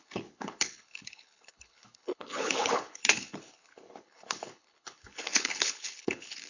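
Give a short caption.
Clear plastic shrink wrap being torn and crumpled off sealed trading-card hobby boxes, with the boxes handled and opened, in irregular rustling bursts.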